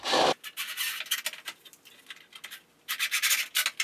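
Scratchy rubbing and handling noises: a cordless drill and hands moving against the plywood of a long beam box, with a denser scraping stretch about three seconds in and a sharp knock just before the end. The drill's motor does not run.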